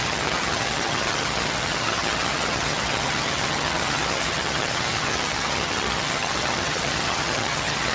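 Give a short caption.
A large waterfall's steady rushing roar, an even unbroken wash of water noise.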